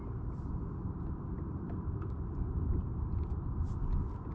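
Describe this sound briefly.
Steady low rumble of wind buffeting the microphone, with a few faint ticks.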